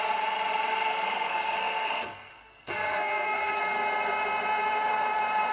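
WMW GCO 40 pillar drill running with a steady whine of several fixed tones. About two seconds in it is switched off and winds down, then it starts again half a second later. Near the end it stops briefly and restarts at a different pitch.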